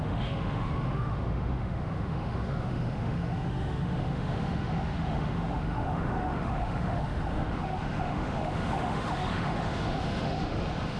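Ambulance siren in a fast, repeating rise-and-fall yelp, coming up from behind and getting clearer from about three and a half seconds in, over the steady low rumble of vehicle traffic.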